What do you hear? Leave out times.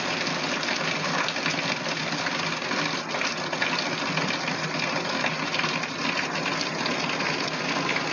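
Heavy tropical downpour: a steady rush of rain, with runoff pouring off the roof and splashing onto a wet tiled terrace.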